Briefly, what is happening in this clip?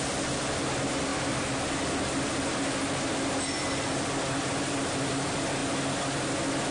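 High-speed plastic mixer running: a loud, steady machine drone with a constant hum from its electric motor and spinning blades, over a rushing hiss as the mixed black plastic granules pour out of the discharge gate.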